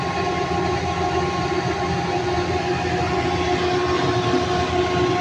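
A machine running steadily nearby: a constant loud drone with a few held tones.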